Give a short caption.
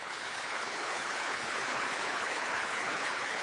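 Audience applauding.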